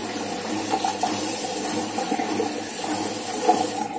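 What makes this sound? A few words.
water tap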